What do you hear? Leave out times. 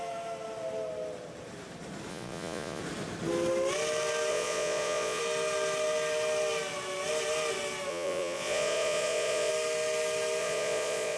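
Steam locomotive chime whistle blowing four long blasts, several notes sounding together as a chord, the pitch wavering now and then, over a hiss of steam.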